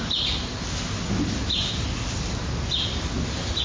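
A small bird chirping: four short, high chirps spaced about a second apart, over a low steady hum.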